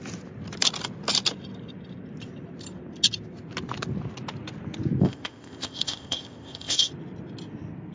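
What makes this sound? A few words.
cordless drill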